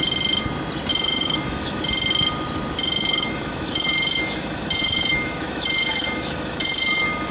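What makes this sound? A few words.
crossing bell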